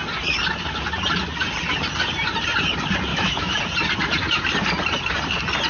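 Thousands of young guinea fowl keets, about two weeks old, calling together in a continuous chatter of many overlapping high chirps.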